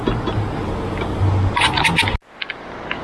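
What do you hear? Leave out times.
Light clicks and taps of small parts and hand tools being handled on a car roof during roof-rail installation.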